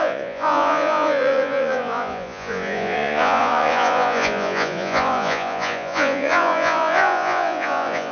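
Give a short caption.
Football crowd chanting in unison.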